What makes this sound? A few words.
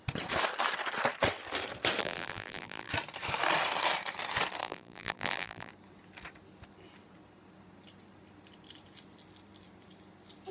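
Lego bricks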